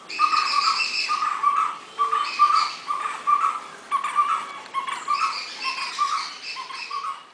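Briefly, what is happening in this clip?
White-cheeked barbet calling.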